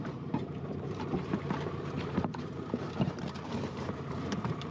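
Boat's outboard motor idling steadily, with a few sharp knocks and clicks over it, the loudest about two and a half seconds in.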